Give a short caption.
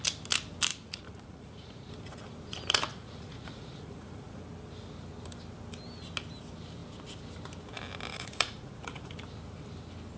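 Sharp plastic clicks and light handling noise as a MacBook Pro's small cooling fan and its ribbon cable are worked loose by hand: four quick clicks.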